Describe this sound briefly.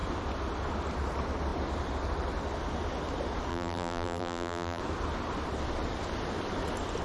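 Fast river water rushing over riffles, a steady noise with a low rumble underneath.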